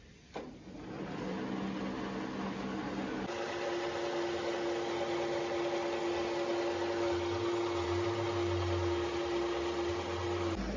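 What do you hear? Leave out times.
Metal lathe running with its chuck spinning a steel excavator bucket pin.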